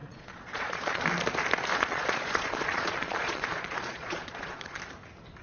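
An audience applauding in a hall. The clapping builds about half a second in and dies away near the end.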